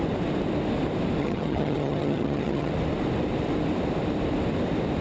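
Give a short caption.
Motorboat engine running steadily at speed, a constant drone under loud wind and water noise as the boat planes across the sea.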